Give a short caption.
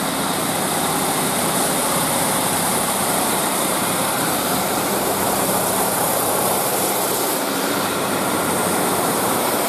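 Class 156 Super Sprinter diesel multiple unit coming into a station.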